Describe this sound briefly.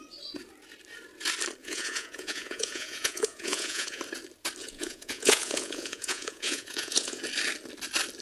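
Dry, gritty sand-cement mix being crushed and crumbled by hand onto a floor: dense, irregular crunching and crackling as lumps break and grains pour between the fingers, with a couple of short breaks.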